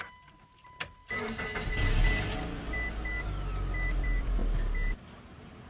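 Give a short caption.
A few clicks and a short beeping chime.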